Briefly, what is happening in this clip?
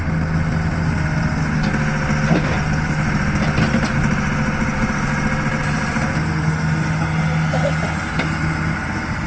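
Diesel engine of an old Sumitomo hydraulic excavator running steadily under working load while it lifts concrete slabs, with a few sharp clanks now and then.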